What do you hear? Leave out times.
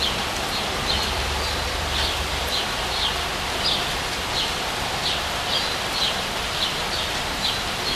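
Steady rain falling.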